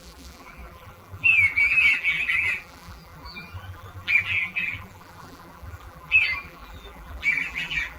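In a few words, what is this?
songbird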